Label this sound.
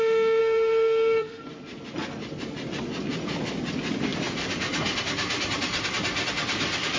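steam locomotive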